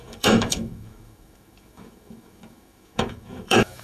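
Hand punch pressed through a paper template into ceiling drywall to mark screw holes: a sharp click about half a second in that trails off briefly, then two shorter clicks near the end.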